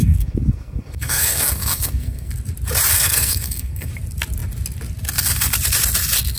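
Knife slicing through a raw onion held in the hand: several crisp, tearing crunches about two seconds apart as the blade is drawn through the layers, over a steady low rumble.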